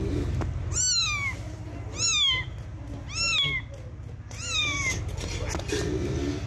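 Kitten meowing repeatedly: about six high-pitched meows, roughly one every second and a quarter, each rising and then falling in pitch.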